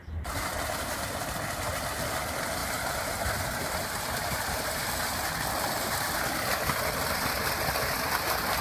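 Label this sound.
water flow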